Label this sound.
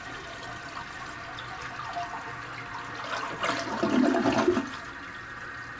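water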